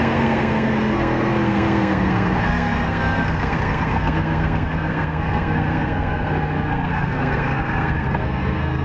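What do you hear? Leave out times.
Dirt late model race car's V8 engine heard from inside the car.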